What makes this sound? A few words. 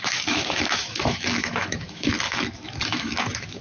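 gym chalk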